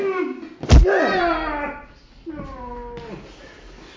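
A sharp thudding blow about a second in, with a person's pained cries and groans falling in pitch around it; a weaker groan near three seconds.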